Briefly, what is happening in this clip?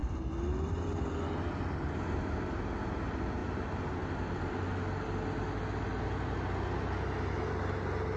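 Two Massey Ferguson diesel tractors, a 385 and a 360, running hard under heavy load: the 385 is towing the 360 and its fully loaded trolley out of the mud on a chain.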